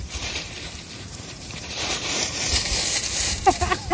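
Puppies scampering through dry fallen leaves, the leaves rustling and crackling, louder in the second half. Just before the end comes a brief vocal sound with a pitch that bends up and down.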